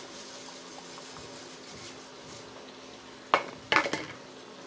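A steel spoon clanks twice against a steel pan about three and a half seconds in, over a faint steady hiss from the simmering semolina halwa mixture.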